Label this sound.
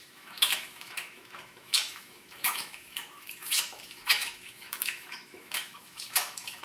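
chewing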